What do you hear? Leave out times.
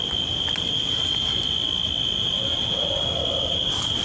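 Crickets chirping at night in one steady high trill, with a few sharp clicks scattered through it.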